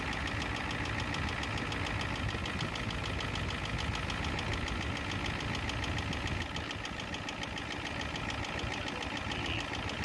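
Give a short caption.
1988 Ford F-250's 7.3L IDI V8 diesel engine running at a steady speed with a rhythmic knock, the engine knocking the owner is chasing alongside a leaking high-pressure fuel line.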